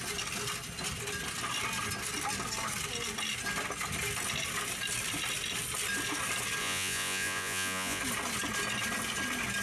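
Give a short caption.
Loose coins clinking and jingling without a break as hands rake and push a pile of them around a metal coin tray.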